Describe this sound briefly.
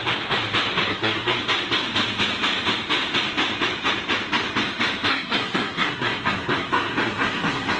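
Narrow-gauge K-28 class 2-8-2 Mikado steam locomotive No. 473 working steam as it approaches.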